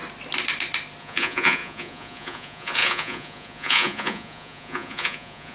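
Hand socket ratchet clicking in short runs as it tightens a motorcycle battery's terminal bolt, along with a few scattered clicks and knocks from handling the terminal.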